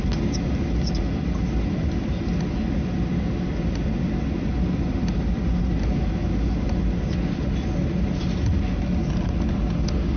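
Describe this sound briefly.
Steady low rumble inside the cabin of a Boeing 737 taxiing, from its running engines and its wheels rolling over the taxiway, with a few faint clicks.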